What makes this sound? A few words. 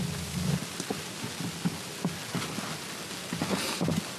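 wood stove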